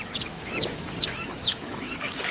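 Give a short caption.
A flock of birds calling at a waterhole.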